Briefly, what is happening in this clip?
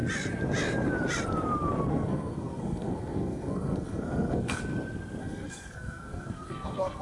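A distant emergency-vehicle siren wailing.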